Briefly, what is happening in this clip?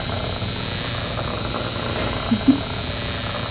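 Steady background hiss and low hum of a room microphone, with a faint thin high whine throughout.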